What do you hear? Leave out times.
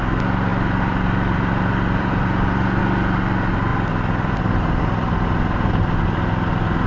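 A small boat's engine running steadily, the boat under way.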